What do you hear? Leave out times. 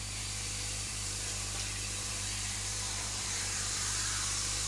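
Steam locomotive standing with steam hissing steadily, over a low mains hum.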